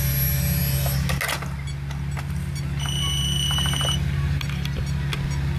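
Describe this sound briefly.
Small electric motor of an RC foam plane whining.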